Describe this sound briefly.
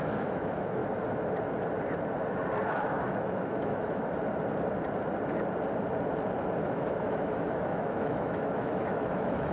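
MAN TGS 26.320 lorry's six-cylinder diesel engine running on the road, with steady road noise.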